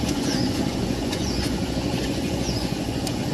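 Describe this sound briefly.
A motor engine running steadily.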